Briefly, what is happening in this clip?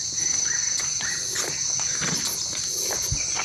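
Steady, high-pitched chorus of forest insects, with a few scattered faint clicks and knocks.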